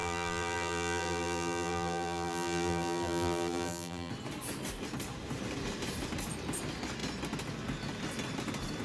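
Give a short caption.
Battery toy train running on its plastic track.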